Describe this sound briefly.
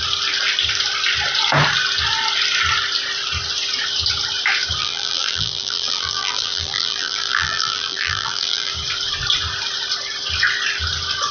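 Batter-coated eggplant strips deep-frying in hot oil: a steady sizzle full of small crackles and pops.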